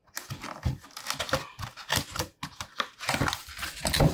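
Cardboard packaging box being opened by hand: flaps and packing tape pulled apart, giving a quick irregular run of crinkles, tearing and light knocks that starts about a third of a second in.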